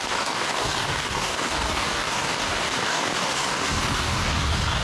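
Heavy rain falling steadily, a dense even hiss, with a low rumble joining about four seconds in.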